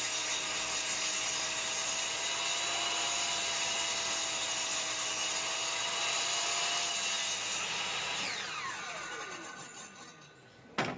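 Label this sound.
table saw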